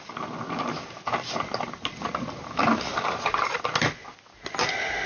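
Small hand-cranked die-cutting machine feeding a sandwich of acrylic cutting plates through its rollers, with faint crackling and creaking. Then the plastic plates are handled and clack sharply, twice, about four seconds in and just before five.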